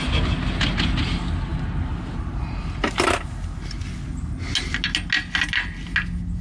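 Sharp metallic clicks and clinks as a hand and tool work at a transmission cooler line fitting on an Allison 1000 transmission: one loud click about two and a half seconds in and a quick run of clinks near the end, over a low steady rumble.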